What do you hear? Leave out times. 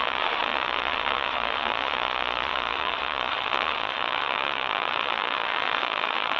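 Steady AM radio static: hiss from a portable Eton Elite Traveler receiver tuned to 1260 kHz medium wave, with no audible programme.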